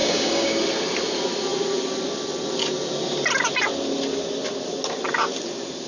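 A cat meowing twice, a longer call about halfway through and a shorter one a couple of seconds later, over a low steady hiss.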